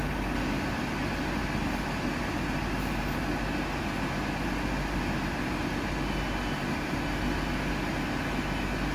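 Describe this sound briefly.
Diesel engines of trains at the platform, a standing Intercity Express and a slowly approaching Class 158 unit, running steadily at low revs. The result is an even, unchanging low hum with a deep drone beneath.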